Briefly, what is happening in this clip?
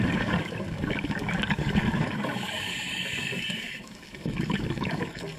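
A scuba diver breathing through a regulator underwater: a hissing inhale alternating with a longer, louder rush of exhaled bubbles, several breaths in a row.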